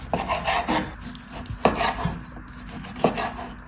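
Kitchen knife sawing through a ripe tomato into slices, the blade rasping through the skin and knocking on a wooden cutting board several times as each slice is cut through.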